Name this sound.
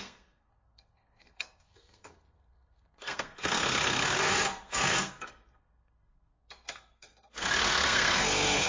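impact wrench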